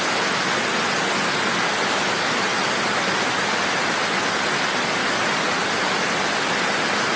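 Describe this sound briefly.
Waterfall rushing steadily: an even, unbroken wash of falling water that doesn't change.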